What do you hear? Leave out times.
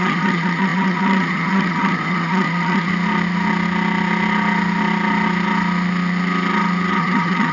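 Tricopter's three electric motors and propellers buzzing steadily in flight, heard up close from the onboard camera, with small shifts in pitch as the throttle changes.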